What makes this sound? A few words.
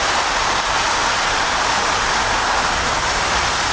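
wind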